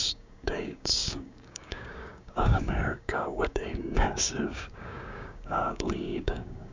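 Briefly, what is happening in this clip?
A man whispering close to the microphone, with the scratching and small taps of a pen writing on paper.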